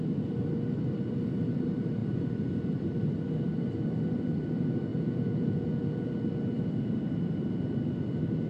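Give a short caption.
Boeing 737-700 cabin noise heard from a window seat on approach: the CFM56-7B engines and the airflow make a steady roar, with a few fixed whining tones over it.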